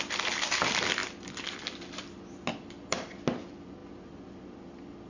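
Foil trading-card pack wrapper crinkling as it is torn open, for about a second and a half, followed by three light clicks as the cards are handled.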